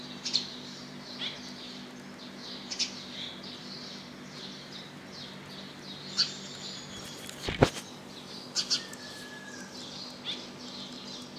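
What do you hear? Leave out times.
Small birds chirping in short, scattered calls over a steady low hum.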